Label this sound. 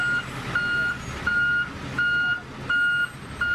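truck backup alarm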